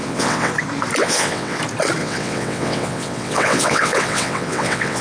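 A dog paddling in shallow water: irregular splashes and sloshing over low water noise, the sharpest about one and a half seconds in and a quick cluster of splashes around three and a half seconds in.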